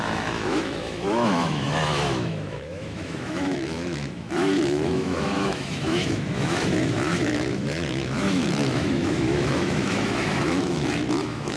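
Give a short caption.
Several motocross bikes racing, their engines revving hard over and over, one after another and overlapping, the pitch rising and falling as riders climb and jump.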